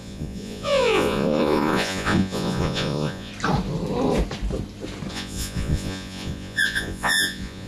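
Irish Wolfhound puppies vocalising while they play-fight: a falling cry about a second in, then a few seconds of lower growly noises, and two short high squeaks near the end.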